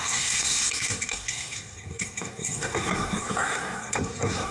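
Small metal nuts and bolts clicking and ticking irregularly as they are turned and threaded on by hand onto a car's driveshaft and carrier bearing bolts.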